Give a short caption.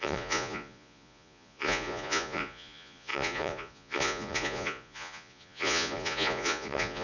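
Juki LU-563 industrial walking foot sewing machine stitching through waxed canvas, a fast, even mechanical clatter in several runs with short stops between them. It is running at a reduced speed, driven by a servo motor through a 50 mm motor pulley, and is slower than before.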